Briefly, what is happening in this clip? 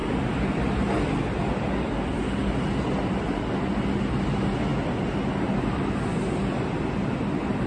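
R142 subway train rolling into an underground station along the platform, its steel wheels running loudly on the rails with a steady low hum, easing off a little as it slows.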